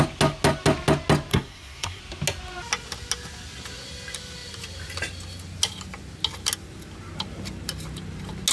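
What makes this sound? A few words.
hammer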